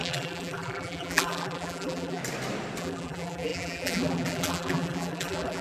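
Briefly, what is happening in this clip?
Badminton rackets hitting shuttlecocks: sharp, irregularly spaced smacks, some close and some from other courts, in a large gym hall.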